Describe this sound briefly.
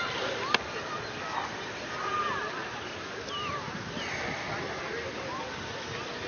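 Referee's whistle.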